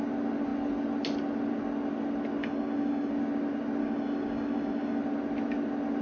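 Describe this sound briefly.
Steady hum of the cooling fans of a rack of HP bench test instruments, with a few light clicks of front-panel keys being pressed.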